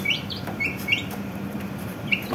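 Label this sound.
chick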